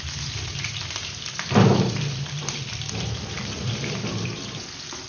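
Sliced turmeric, garlic, onion and lemongrass sizzling in hot oil in a wok, with a loud thump about one and a half seconds in.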